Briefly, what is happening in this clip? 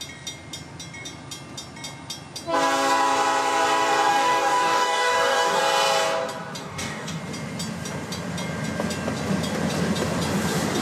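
Nathan P5 five-chime air horn on a Norfolk Southern GE Dash 9-40CW sounding the grade-crossing signal: long, long, short, long.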